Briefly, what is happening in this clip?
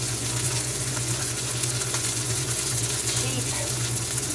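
Flounder fillets frying in a cast-iron skillet: a steady sizzle with a low steady hum beneath it.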